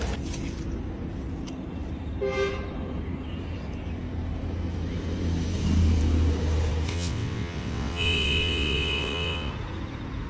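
Steady low rumble of road traffic, swelling once about five and a half seconds in. A short horn-like toot comes about two and a half seconds in, and a held high tone sounds for nearly two seconds near the end.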